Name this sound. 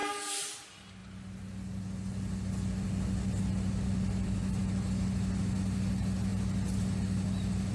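train horn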